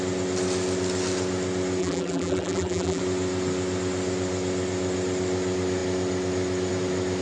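Steady electrical machine hum: several low steady tones with a hiss above, unchanging throughout, with a brief soft scrape about half a second in.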